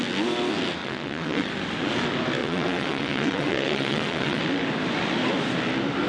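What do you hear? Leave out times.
Motocross bikes' four-stroke engines on a supercross track, revving up and down as riders throttle on and off through jumps and corners.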